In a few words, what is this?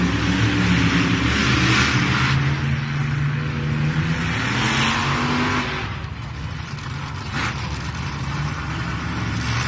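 monster truck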